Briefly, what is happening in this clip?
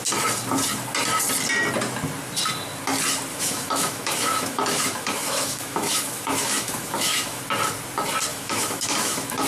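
Wooden spatula scraping and stirring around a wok in repeated strokes, with fenugreek, nigella and fennel seeds sizzling in hot oil.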